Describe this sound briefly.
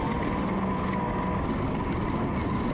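On-board sound of a winged dirt-track sprint car's methanol-burning V8 running hard at racing speed, loud and unbroken. Its pitch keeps rising and falling as the throttle is lifted and reapplied through the turns.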